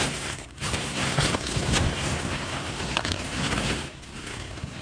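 Rustling and crinkling with many small clicks as things are rummaged through by hand, turning fainter about four seconds in.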